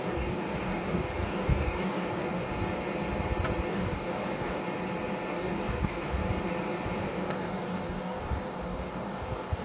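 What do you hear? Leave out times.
Texas Instruments Portable Professional Computer running with its floppy drive reading a disk: a steady mechanical hum with a few faint ticks.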